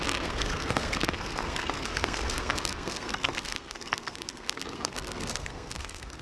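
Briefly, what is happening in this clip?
Storm wind buffeting the microphone over heavy surf breaking on the beach during Superstorm Sandy: a loud, rushing roar with a deep rumble and crackling gusts.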